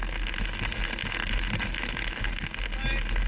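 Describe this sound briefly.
Inside a moving car in heavy rain: rain pelting the roof and windshield over steady tyre and road noise, with a low rumble underneath.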